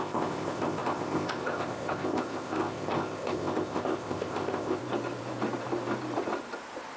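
LG F1222TD front-loading washing machine in its main wash: the direct-drive inverter motor hums as it turns the drum, with a rapid patter of clicks and knocks from the wet laundry tumbling. About six and a half seconds in, the motor hum and tumbling stop as the drum pauses between turns.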